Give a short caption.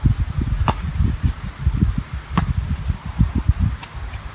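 A basketball bouncing and being dribbled on an outdoor asphalt court, a run of irregular sharp thuds, with a low wind rumble on the microphone.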